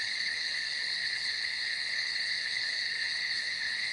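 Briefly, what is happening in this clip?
Dense night chorus of calling frogs: a steady, unbroken high-pitched din at an even level, with no single call standing out.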